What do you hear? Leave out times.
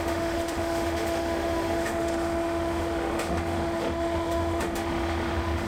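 Aluminium die-casting machine running with a steady hum and low rumble.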